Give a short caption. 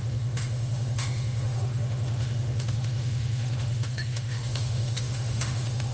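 Shrimp and vegetables sizzling on a teppanyaki steel griddle while a metal spatula and fork scrape and clack against the hotplate in many short, sharp strokes. A steady low hum runs underneath.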